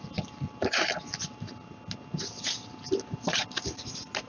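Plastic packaging of a trading-card box crinkling and rustling as gloved hands unwrap it, in irregular crinkles and small taps.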